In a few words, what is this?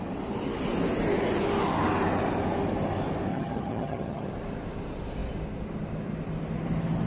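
bus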